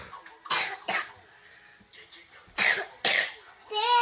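A person coughing: four short coughs in two pairs, about two seconds apart.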